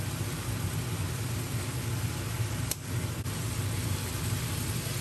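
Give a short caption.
Meat and shrimp sizzling as they are stir-fried in a pan, over a steady low mechanical hum.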